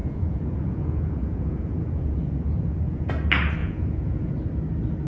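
A pool cue tip strikes the cue ball, followed a split second later by a sharp ball-on-ball click, about three seconds in. A low steady room hum sits under it.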